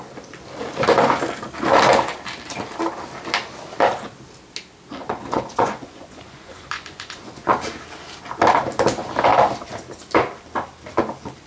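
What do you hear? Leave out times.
Irregular rustling, scraping and light knocks, coming in clusters with short pauses between.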